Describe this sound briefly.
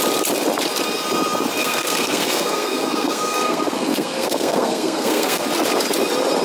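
A Caterpillar excavator running with a steady whine while its bucket tears into a wooden house, making repeated cracks, knocks and splintering of breaking lumber.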